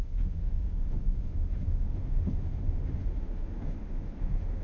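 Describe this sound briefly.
Car engine and tyre rumble heard from inside the cabin while driving. After slowing.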